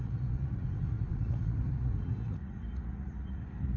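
A low rumble, like a motor vehicle's engine, that drops away about two and a half seconds in, over a faint steady low hum.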